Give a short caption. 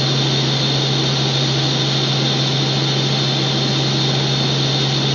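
Helicopter in cruise flight: a steady drone from the rotor and turbine with a constant high whine, unchanging throughout.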